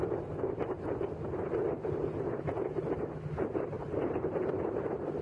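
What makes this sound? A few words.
boat engine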